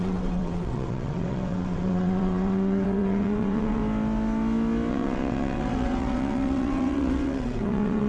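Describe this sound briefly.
Honda Civic's B-series VTEC four-cylinder heard from inside the cabin under hard track driving, revs climbing slowly in the gears.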